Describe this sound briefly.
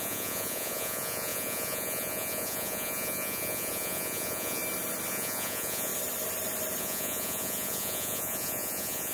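Rhino Resaw band resaw, driven by an 11 kW electric motor, running steadily while its band blade cuts a wooden cant into 38 x 38 mm timber.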